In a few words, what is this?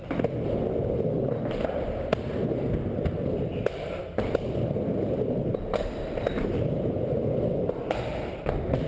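skateboard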